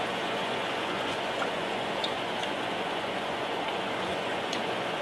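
Ground beef, potatoes and sauce sizzling steadily in a cast-iron skillet: an even hiss with a few faint pops.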